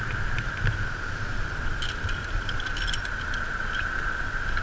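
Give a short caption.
Metal climbing gear, carabiners and quickdraws, clinking lightly in several small clicks.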